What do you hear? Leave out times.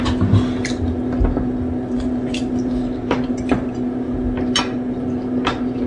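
A person quietly chewing fried fish and french fries, with irregular short clicks and smacks of the mouth and fingers on the food, over a steady low hum.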